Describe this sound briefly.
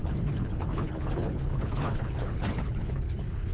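Small outboard motor running steadily at trolling speed, a constant low hum, with frequent short slaps and knocks of water against the aluminium dinghy's hull.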